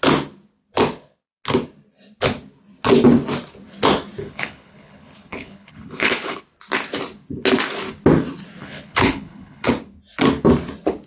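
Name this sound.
slime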